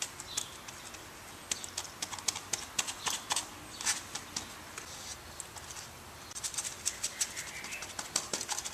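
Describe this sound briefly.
A small resin brush dabbing and stippling fiberglass cloth over a plastic-wrapped foam form to wet it out with resin, a scatter of quick, irregular soft taps and crinkles in clusters.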